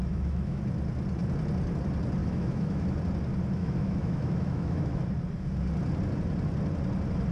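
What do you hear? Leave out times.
Pickup truck driving on a gravel dirt road, heard through a camera mounted outside on the hood: a steady low rumble of wind on the microphone and tyres on gravel.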